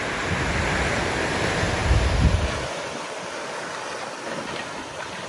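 Wind buffeting the microphone with a gusty low rumble that stops about two and a half seconds in, over a steady rushing hiss of surf on the shore.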